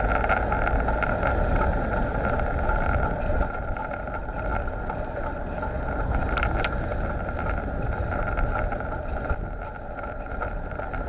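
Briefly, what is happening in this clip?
Steady rumble and rushing noise from riding a bicycle with a handlebar-mounted video recorder, the air and road vibration on its microphone, with a few sharp clicks and knocks as the mount rattles over bumps.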